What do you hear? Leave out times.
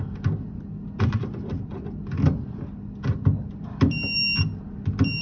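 Handheld electrical tester beeping as its probes are pressed onto a boiler's wiring terminals.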